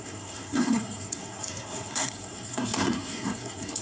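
Raw potato slices being tipped into a stainless steel bowl of water and rinsed by hand, with a few light knocks and clinks against the steel bowl, the sharpest near the end.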